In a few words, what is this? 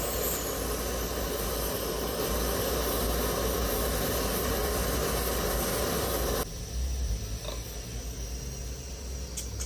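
gas burner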